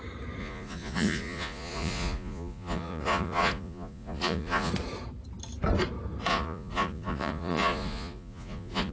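Scattered light metallic clicks and taps as the Homelite Super XL-130's chain and bar are worked by hand, about ten in all at uneven spacing, with a deeper knock about five and a half seconds in.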